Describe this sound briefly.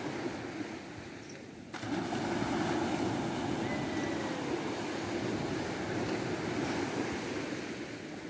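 Small waves breaking and washing up on a sandy beach.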